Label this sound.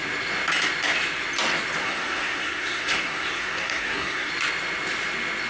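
masher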